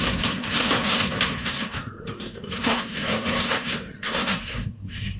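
Hands working in potting soil and spreading out bare tree roots: irregular soft rustling and gritty scraping.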